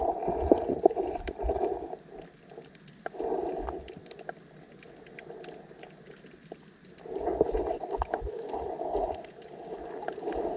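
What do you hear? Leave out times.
Underwater sound picked up by a camera resting on the seabed: scattered sharp clicks and crackles throughout.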